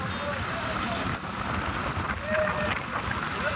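Steady road and wind noise of a vehicle travelling along a highway, a continuous low rumble without any engine revving.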